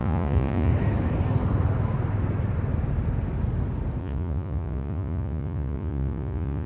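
Steady low rumble of outdoor background noise, even throughout with no distinct events.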